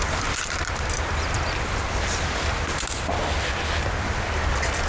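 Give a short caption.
Scattered light clicks and taps as the sections of a carbon surfcasting rod are drawn out and seated, over a steady background hiss.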